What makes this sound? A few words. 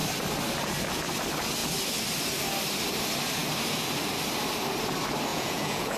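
train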